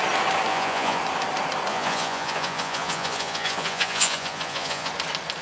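Billard A150D diesel railcar moving off along the track, a steady mechanical rumble. From about two seconds in, a rhythmic clatter of roughly five or six beats a second builds as it draws away, with one sharper click near the middle.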